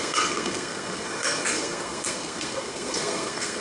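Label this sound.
communion vessel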